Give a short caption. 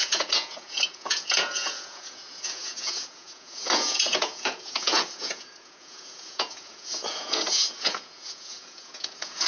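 Gloved hands fitting a new CV axle's inner joint into its housing: irregular light metallic clicks, scrapes and rubbing, with short quieter pauses.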